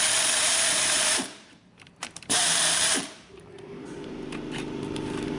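Pneumatic air ratchet (an impacting, reactionless type) spinning a nut off, in two loud hissing runs: the first about a second and a half long, then a pause with a few clicks, then a shorter second run. After that a low steady hum comes in and slowly grows louder.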